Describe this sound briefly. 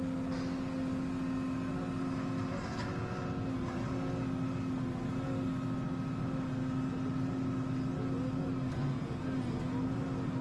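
Volvo 235EL excavator's diesel engine running steadily at working speed while the machine digs, heard from inside the cab.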